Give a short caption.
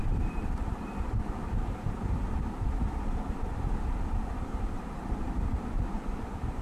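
Steady low rumbling background noise with a fluttering, wind-like buffeting, carried over a video call's audio.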